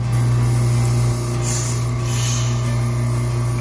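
OSITO AC110 oxygen concentrator running: a steady low hum from its compressor, with a soft puff of hissing air about two seconds in as the machine vents on its pressure-swing cycle.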